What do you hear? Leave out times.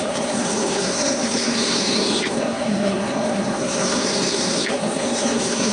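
Small tank's water filter running: a steady motor hum under trickling, splashing water.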